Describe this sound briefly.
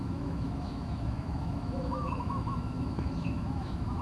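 Wild birds calling across open wetland: short hooting and cooing notes scattered all through, over a steady low rumble.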